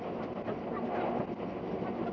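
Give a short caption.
Electric limited express train running, heard from inside the car.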